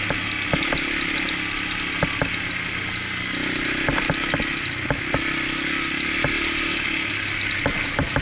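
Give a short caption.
Dirt bike engine running while riding, its pitch stepping up and down as the throttle opens and closes.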